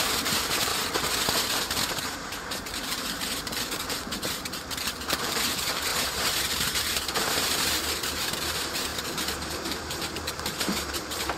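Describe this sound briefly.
Firework ground fountain burning with a faint, steady hiss and dense crackling.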